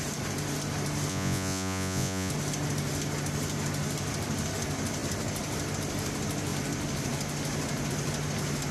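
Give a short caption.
Heidelberg Speedmaster XL 75 sheetfed offset press running, feeding and delivering sheets: a loud, steady mechanical clatter over a low hum.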